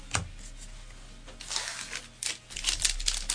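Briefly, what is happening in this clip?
A few light clicks.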